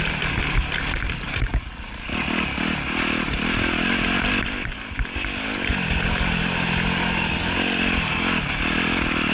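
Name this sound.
dirt bike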